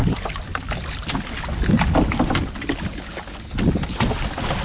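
Wind buffeting the microphone over water sloshing against a small wooden fishing boat's hull, swelling every couple of seconds, with scattered light knocks and splashes.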